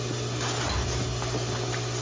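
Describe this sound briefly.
Cotton canvas being handled and laid down on a sewing-machine table: a few light knocks and rustles.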